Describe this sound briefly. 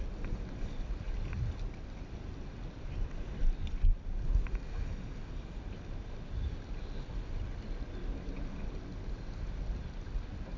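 Steady low rumble of wind and water around a small fishing boat at sea.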